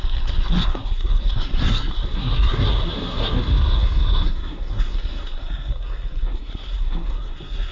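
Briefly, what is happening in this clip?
Wind buffeting the microphone over open sea water, a steady low rumble.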